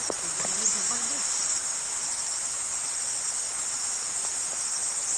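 Steady, high-pitched insect chorus, a continuous shrill trill, with a couple of sharp clicks in the first second.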